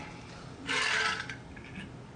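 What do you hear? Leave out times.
A man drinking water from a large insulated bottle: small clicks and liquid gulps.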